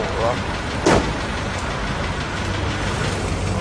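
Low steady hum of a vehicle engine idling, with one short, sharp sound about a second in and a voice trailing off at the very start.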